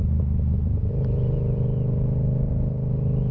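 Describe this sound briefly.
Yamaha R7's 689 cc parallel-twin running through a TOCE full-system aftermarket exhaust.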